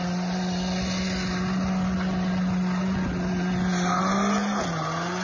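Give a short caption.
Snowmobile engine running hard as the machine charges up and jumps off a snowbank, its note climbing slowly.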